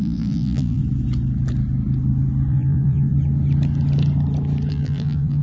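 A steady low machine hum, like a running engine or motor, holding one pitch throughout, with scattered light clicks over it.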